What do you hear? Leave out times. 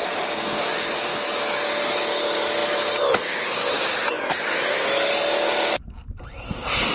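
Pressure washer feeding a wheeled undercarriage sprayer: a steady hiss of water jets blasting the underside of the car and the concrete, over a steady hum.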